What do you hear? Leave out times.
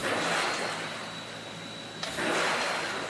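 Pulsair pulsed large-bubble compressed-air mixer in a wastewater wet well.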